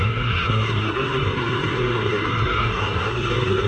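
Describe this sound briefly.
Prototype race car's engine heard from the cockpit at racing speed.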